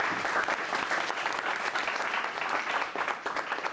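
Audience applauding: a dense, steady clapping that eases off a little near the end.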